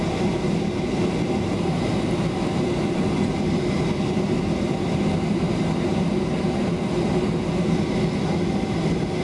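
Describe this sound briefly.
Cabin noise inside a Boeing 737-800 taxiing after landing: a steady, loud hum from its CFM56 engines at low thrust, mixed with rumble from the wheels on the runway.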